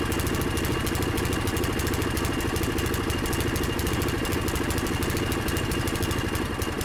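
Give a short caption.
The 11 hp engine of a 1979 Craftsman riding lawn mower, converted to run on propane, running steadily.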